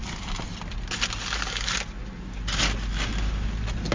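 Plastic packaging and bags crinkling and rustling in irregular bursts as gear is handled, over a steady low rumble of wind on the microphone.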